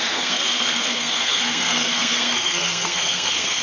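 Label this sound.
belt grinder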